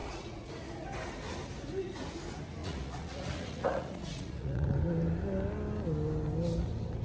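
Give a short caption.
Indistinct voices and room noise.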